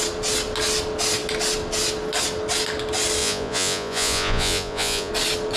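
Aerosol spray can of primer hissing in quick short bursts, about three to four a second, laying down a light first coat. A faint steady hum runs underneath.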